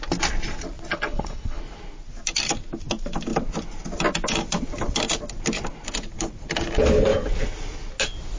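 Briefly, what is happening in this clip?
Scattered clicks and light metallic clatter as a 3D printer's metal carriage plate, with its bolts and nuts, is handled and fitted back onto the aluminium rail by hand.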